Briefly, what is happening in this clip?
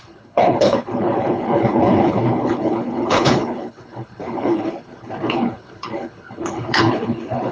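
Gas range burner flame sputtering and rumbling under a pot.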